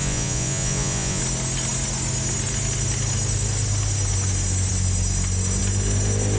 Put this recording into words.
In the side of the road, Traffic Sound, Small village, Bus station, Very hot weather, Zoom H2n MS+ XY